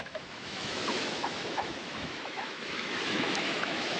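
Surf breaking and washing on the beach with wind buffeting the microphone, a steady rushing noise that grows louder about half a second in.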